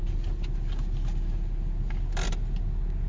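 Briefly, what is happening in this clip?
A vehicle driving off-road.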